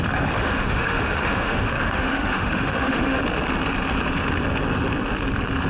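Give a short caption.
Orbea Rallon mountain bike riding along a dirt track: steady rolling noise of the tyres and the bike's rattle, with an occasional sharp click.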